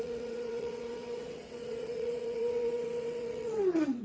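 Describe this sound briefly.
Yeti SmartBench CNC router's stepper motors driving the router head along its rails in a jog move.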